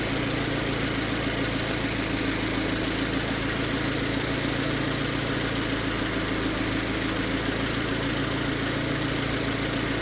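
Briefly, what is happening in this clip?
Abarth 500's 1.4-litre turbocharged four-cylinder idling steadily with the air-conditioning compressor running while the system is charged through the low-pressure port.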